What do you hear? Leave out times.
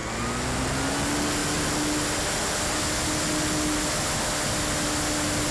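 Electric motor and propeller of a Freewing P-51D foam RC warbird, heard from a camera mounted beside the spinning prop.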